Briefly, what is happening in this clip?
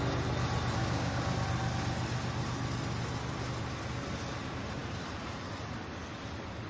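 Diesel locomotives of a Norfolk Southern freight train working hard up a grade.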